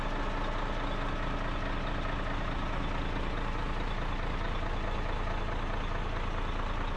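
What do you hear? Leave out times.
Truck diesel engine idling steadily, with a deep, even rumble.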